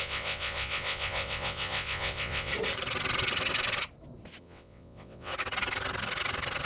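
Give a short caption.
Rapid back-and-forth strokes of a hand file and abrasive across the steel blade of an old pair of tailor's scissors, scraping metal.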